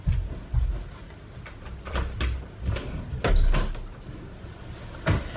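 A room window being unlatched and opened: a series of knocks and thuds, the loudest a little after halfway through.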